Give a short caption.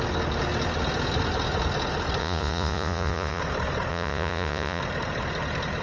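Scania R560's 16-litre V8 diesel idling steadily.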